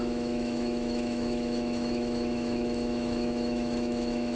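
Electric pottery wheel's motor running at slow speed with a steady, even hum while a clay cup is cut free at its base.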